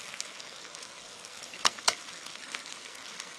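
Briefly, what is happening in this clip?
Gyoza frying in a frying pan.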